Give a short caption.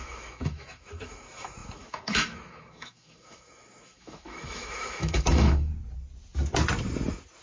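Wooden cupboard doors being handled.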